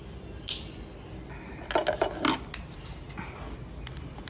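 A boiled tuber being broken open and peeled by hand: scattered sharp clicks and small cracks. About two seconds in there is a brief murmur.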